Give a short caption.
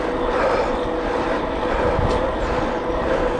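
Wind rumbling on the microphone and a steady tyre hum from a bicycle ridden fast on a paved path.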